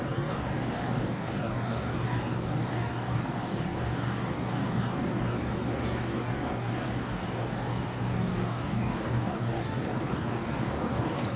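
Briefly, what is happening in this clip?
Equipment running in a water-treatment and pump room: a steady low machine hum with a hiss over it, without any change.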